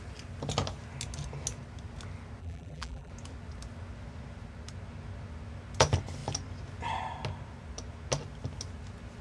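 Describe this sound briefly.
Irregular small clicks and taps from fingers handling a DJI FPV air unit and pressing its tiny MMCX antenna connectors into place on a carbon-fibre quadcopter frame.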